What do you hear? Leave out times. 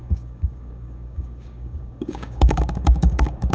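Computer keyboard typing and mouse clicks: scattered key presses and clicks.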